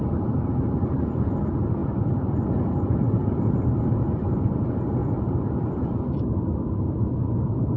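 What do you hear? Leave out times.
Steady rumble of a car driving: road and engine noise, even throughout.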